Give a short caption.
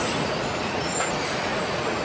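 Truck assembly-line noise: a steady machinery din with scattered metal clanks, clicks and high squeals.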